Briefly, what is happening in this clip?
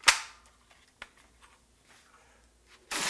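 Mechanical handling of a peel-apart film holder while a sheet of New55 film is processed.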